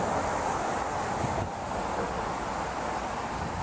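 A fast mountain creek rushing over rocks and small rapids: a steady, loud rush of water with a low rumble underneath.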